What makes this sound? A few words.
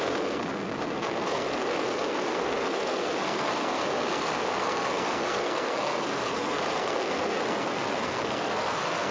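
wind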